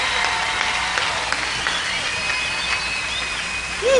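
Concert audience between songs, faint: a few handclaps in a steady rhythm of about three a second, then a thin held whistle near the middle.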